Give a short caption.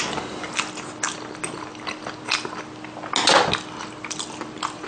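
Chopsticks clicking and scraping against a metal baking tray while black-bean noodles are eaten, with several longer stretches of slurping and chewing between the clicks. A faint steady hum runs underneath.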